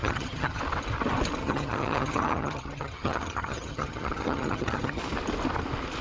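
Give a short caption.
Specialized Turbo Levo electric mountain bike riding down a rough trail: tyres rolling over dirt and rock, with the chain and frame rattling and knocking over the bumps.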